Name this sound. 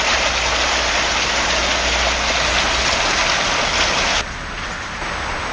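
water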